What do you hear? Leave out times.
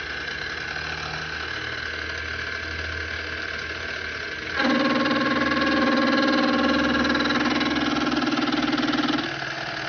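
Small benchtop milling machine running a dovetail cutter through a metal block, a steady machine drone with a hum.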